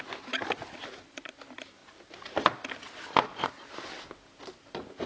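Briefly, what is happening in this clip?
Hard plastic parts of a Mercedes A200 CDI's air filter housing being fitted back into the engine bay by hand.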